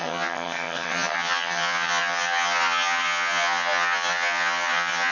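Crowd applauding steadily, many hands clapping at once.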